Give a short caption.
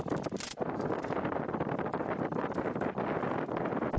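Hands handling a small plastic puck light housing: a run of small clicks and taps over a steady hiss.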